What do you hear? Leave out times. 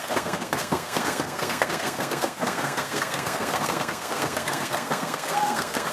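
Heavy hailstorm: hailstones and heavy rain falling hard, a dense, steady crackle of countless small impacts.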